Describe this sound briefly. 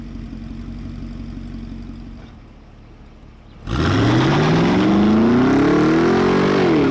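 The Holden Commodore SS V Redline Ute's 6.2-litre LS3 V8 exhaust is blipped repeatedly from idle.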